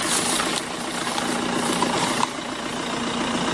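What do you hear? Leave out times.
A vehicle engine idling steadily with a fast, even beat, with scattered short clicks and rustles over it.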